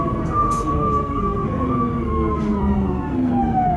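Traction motor whine of a Škoda RegioPanter electric multiple unit, heard from inside the passenger car as the train slows into a station. Several tones fall steadily in pitch together over a low running rumble.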